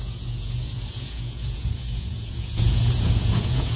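Ground beef sizzling on a Blackstone flat-top griddle, a steady hiss that grows louder about three seconds in.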